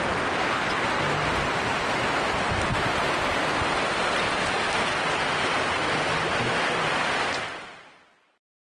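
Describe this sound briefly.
Steady rushing of a river over rocks, a constant even hiss, with faint voices under it.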